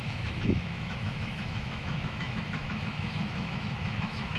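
Container flat wagons of a freight train rolling past: a steady, uneven low rumble of wheels on rails, with one thump about a second in.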